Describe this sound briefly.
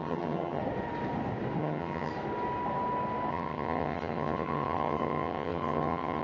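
Tokyo Metro 16000 series train running, its permanent-magnet synchronous traction motors and inverter whining and rising steadily in pitch as the train accelerates, over continuous wheel-on-rail rumble.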